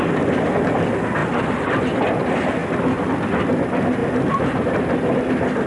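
1929 Kerr Stuart industrial locomotive's diesel engine running steadily under load as it hauls the train up a grade, a steady hum over the engine noise, with the wheels clicking over the rail joints.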